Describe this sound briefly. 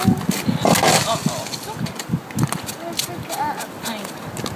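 A small snow shovel knocking and scraping on an asphalt driveway.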